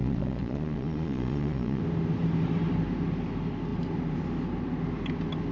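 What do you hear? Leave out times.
Car driving in traffic: steady engine hum and road noise.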